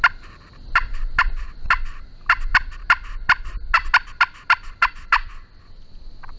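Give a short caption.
Pot-style friction turkey call worked with a wooden striker: three spaced yelps.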